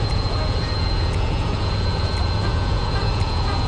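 Helicopter in flight heard from inside the cabin: a steady low rotor and engine rumble with a thin high whine above it.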